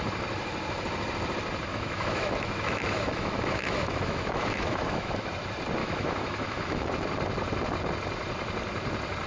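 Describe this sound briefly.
Motorcycle engine running at low speed as the bike rolls along in a group of other motorcycles, over a steady rush of road and wind noise.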